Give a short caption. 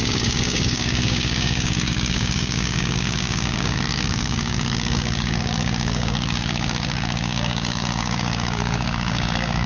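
Replica 1910 Hanriot monoplane's 35 hp Franklin radial engine running loud and steady with its propeller, through the takeoff run and lift-off, easing slightly as the aircraft draws away.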